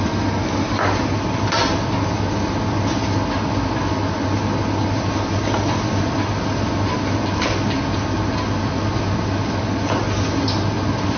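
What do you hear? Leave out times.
Chef's knife knocking on a plastic cutting board while cutting bok choy, a few sharp knocks spread out over a steady low kitchen hum.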